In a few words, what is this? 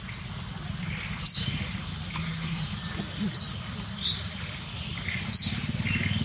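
bird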